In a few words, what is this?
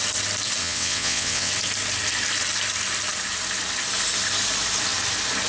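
frying chicken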